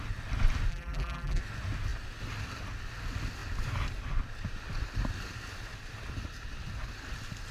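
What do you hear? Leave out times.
Flooded river rushing and splashing around an inflatable kayak, with low rumbling and knocking of water against the hull.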